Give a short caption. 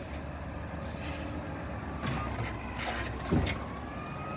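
Automated side-loader garbage truck working a curbside pickup.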